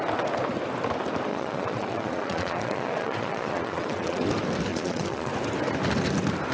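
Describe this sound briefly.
Gauge One live-steam model locomotive running, heard close up from its tender: a steady rattle and hiss with many small clicks.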